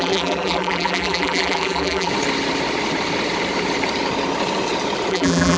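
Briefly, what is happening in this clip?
Heavy truck's diesel engine running steadily.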